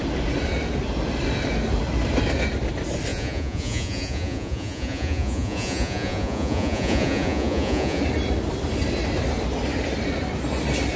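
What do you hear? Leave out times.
Freight cars of a passing train rolling by: a steady low rumble of wheels on rail, with quick, irregular clicks as the wheels cross the rail joints.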